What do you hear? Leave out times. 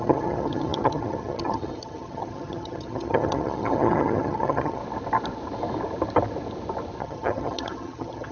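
Muffled underwater noise of canal water: a steady rushing that swells and ebbs, with scattered faint, sharp clicks.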